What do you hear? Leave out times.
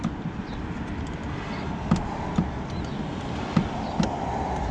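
Light clicks and taps of plastic and metal as a bushing is worked by hand onto the door check strap's centre pin of a Mercedes W221 front door.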